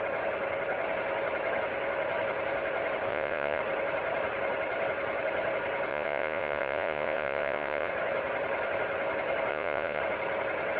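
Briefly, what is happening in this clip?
Model diesel locomotive's sound decoder playing a steady prime-mover idle through its small speaker, a constant hum of several even tones.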